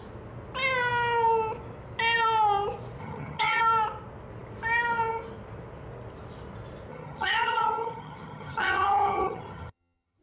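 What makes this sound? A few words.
cat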